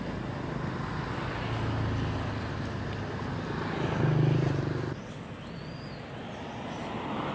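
A motor vehicle's engine running, a low steady hum that grows louder about three and a half seconds in and then cuts off suddenly. A short high chirp follows about a second later.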